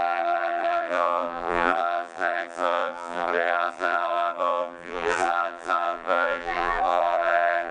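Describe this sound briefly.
A crowd of many voices singing and shouting together.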